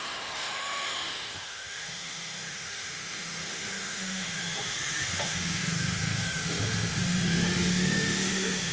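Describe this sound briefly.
Hand-held angle grinder with a blue abrasive disc running against the steel body of a bottle hydraulic jack, grinding and polishing the metal: a steady motor whine over a harsh hiss.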